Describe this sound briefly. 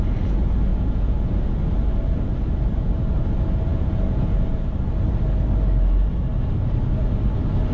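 Semi truck driving at road speed, heard from inside the cab: a steady low engine and road rumble.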